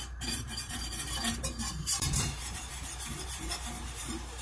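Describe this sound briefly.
Wire whisk stirring and clinking against a stainless steel pot as rice flour is whisked into water.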